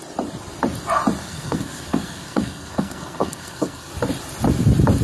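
Trainers landing on a wooden deck in steady rhythmic jumps, about two to three thuds a second, as feet switch front and back in split jumps. A louder low rushing noise comes in for about a second near the end.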